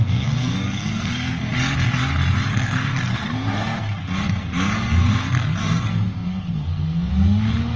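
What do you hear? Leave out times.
Several six-cylinder demolition derby cars revving hard, their engine notes rising and falling over and over, with repeated bangs of cars crashing together.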